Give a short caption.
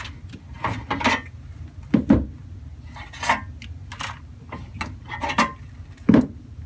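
Sealed lead-acid batteries being lifted out of a metal battery tray and set down on a wooden tabletop: irregular knocks and clunks of the battery cases against the steel tray and the wood, with light rubbing and scraping between them.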